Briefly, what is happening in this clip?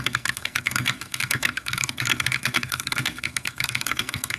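Fast, continuous typing on a 60% mechanical keyboard with Akko V3 Cream Blue tactile switches in an aluminium case and plate, each keystroke a clack.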